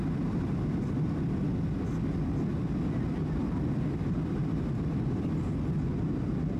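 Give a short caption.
Steady cabin noise inside a Boeing 737-800 descending on approach with flaps extended: its CFM56 engines and the rushing air, a low, even rumble.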